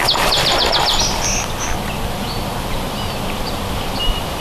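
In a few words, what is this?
footsteps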